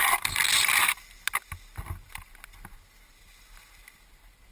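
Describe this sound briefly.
Mountain bike riding down a dirt downhill trail, heard from a camera on the bike or rider: a steady low rumble and rattle with wind noise on the microphone.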